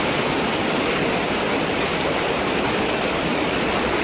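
River in flood, its muddy water rushing fast over the bed and a small rapid, making a steady, even rush of water.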